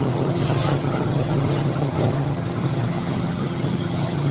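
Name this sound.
truck engine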